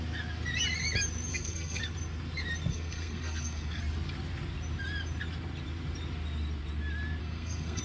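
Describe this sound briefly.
JCB tracked excavator working: its diesel engine runs steadily with a steady hydraulic whine while the arm and bucket dig and swing.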